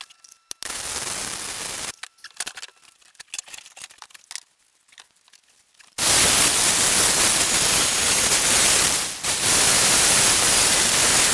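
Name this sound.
welder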